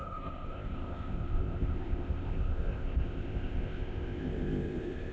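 Interior running noise of a Seoul Metro Line 2 subway car in motion: a steady rumble of wheels on rail with a faint whine that slowly shifts in pitch.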